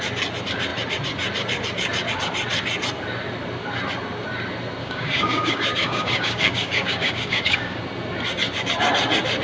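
A screwdriver working the screws of a removed Suzuki Multicab F6A carburetor: rapid, scratchy metal-on-metal rasping in runs of about three seconds, broken by short pauses.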